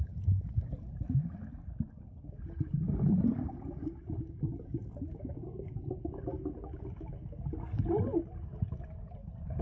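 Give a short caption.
Water heard underwater: a muffled rumble with gurgling and churning from a snorkelling swimmer's movements.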